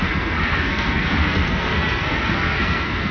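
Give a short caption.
Amtrak Acela Express train running: a steady low rumble and rail noise with a faint steady whine over it, and a single sharp click late on.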